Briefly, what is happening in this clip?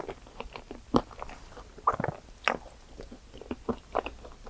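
Chewing and biting into soft baby cream puffs topped with whipped cream, chocolate syrup and chocolate chips: many short mouth clicks and smacks at an irregular pace.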